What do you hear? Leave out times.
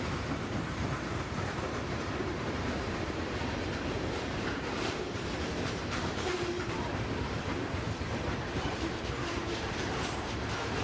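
CSX freight train's cars rolling past: a steady rumble and clatter of steel wheels over the rails.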